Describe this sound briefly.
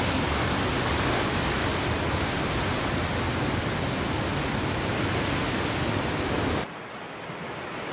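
Ocean surf.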